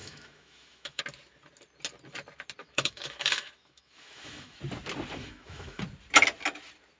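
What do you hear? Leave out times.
Irregular knocks, rattles and jangling of keys inside a tractor cab, with the engine not running.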